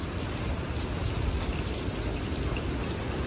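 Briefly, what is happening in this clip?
Steady rain falling on wet pavement, with many close drops tapping and a low rumble underneath.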